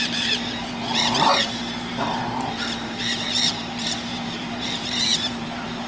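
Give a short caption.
A flock of green parrots squawking in rapid, harsh calls.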